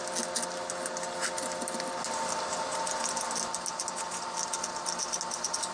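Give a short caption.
Carving knife paring shavings from a wooden spoon blank by hand: an irregular run of short scraping cuts and light clicks of the blade on the wood.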